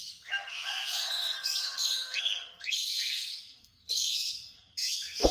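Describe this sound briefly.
A flock of cockatiels chirping and calling in repeated bursts.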